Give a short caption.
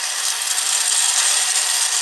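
Battery-powered toy circus train running on plastic track: its small motor and gears make a steady, high-pitched whirring rattle.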